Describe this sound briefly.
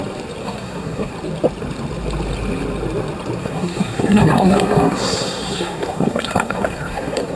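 Scuba diver breathing through a regulator underwater.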